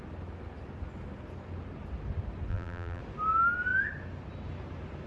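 A green parakeet gives one short rising whistle about three seconds in, over a steady low background rumble.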